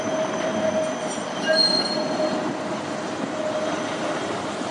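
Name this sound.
tram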